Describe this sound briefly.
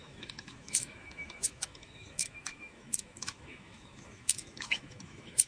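Irregular sharp clicks and soft wet crunching as fingers pick pearls out of the flesh of an opened freshwater mussel, with the pearls clicking against one another in the palm.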